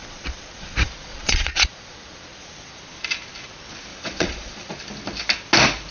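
Knocks and clicks as the camera is handled and set down. Then a skateboard rolls faintly over plywood sheets, with one loud clatter of the board about five and a half seconds in as it passes close.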